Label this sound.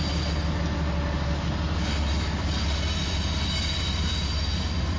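diesel locomotive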